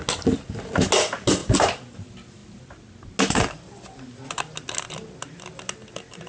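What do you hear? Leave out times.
Handling noise as boxing gloves are pulled on.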